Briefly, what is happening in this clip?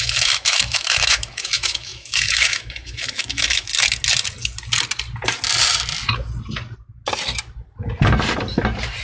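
Small metal screws clicking and rattling in a small cardboard box as it is opened and handled, with cardboard rustling; a dense, irregular clatter with brief pauses.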